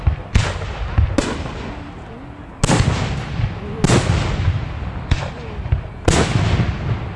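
Aerial fireworks shells bursting close overhead: about seven sharp bangs, one every second or so, with smaller pops between them, each trailing off in a rolling echo.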